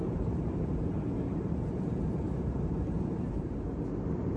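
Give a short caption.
Steady drone inside the cabin of an Airbus A321neo at cruise: its CFM LEAP-1A turbofans and the airflow over the fuselage make an even, deep rushing hum. A couple of faint clicks break it briefly.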